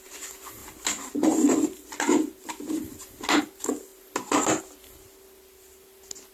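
Plastic DVD keep case being closed and handled: a string of sharp clicks and knocks, the loudest a quick double click about four seconds in, as it is set down on a wooden table. A faint steady hum sits underneath.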